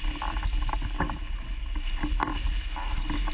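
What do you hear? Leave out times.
Formula windsurf board planing fast over flat water: water rushing and spraying under the board, with wind buffeting the microphone.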